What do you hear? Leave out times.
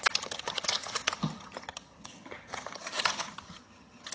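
Snack wrapper crinkling and crackling in short spells as it is pulled open and handled.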